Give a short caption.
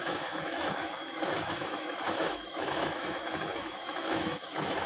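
A small motorised workshop tool running steadily, with irregular clicks and rattling of metal work against it.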